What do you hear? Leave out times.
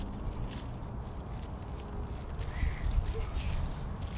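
Small plastic bag crinkling and rustling in the hands in short, irregular crackles as a necklace is unwrapped, over a steady low wind rumble on the microphone.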